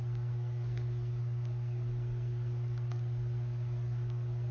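A steady low hum with a fainter, higher steady tone above it, and a few faint ticks.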